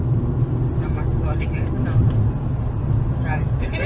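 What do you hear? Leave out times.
Steady low rumble of road and engine noise inside a moving car's cabin.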